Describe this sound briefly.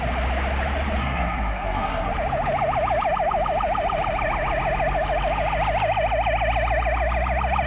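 Road traffic and wind rumble.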